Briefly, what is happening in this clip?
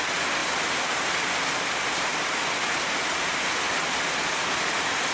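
Heavy rain falling steadily through tree foliage: an even, unbroken hiss.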